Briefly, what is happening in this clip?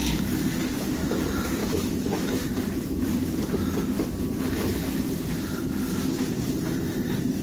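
Steady low room hum with faint rustling and a few soft clicks from chest compressions on a CPR training manikin covered by a sheet and a plastic drape.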